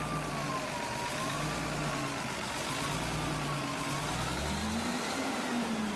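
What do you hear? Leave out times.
Cummins C180 turbo diesel engine running at idle.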